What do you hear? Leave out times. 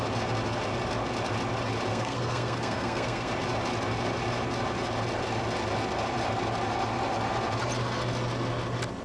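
Drill press running with its bit cutting into a steel rivet that holds a hub to a plow disc: a steady motor hum with the grinding of the cut.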